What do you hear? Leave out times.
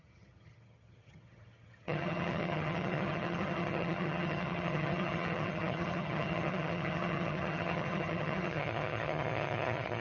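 Metal lathe running under power.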